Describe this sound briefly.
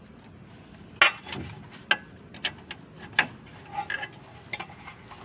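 Irregular sharp metallic clinks and clicks of front disc brake parts being handled and fitted: caliper, caliper bracket and brake pads knocking against each other and the rotor, with a few louder clacks now and then.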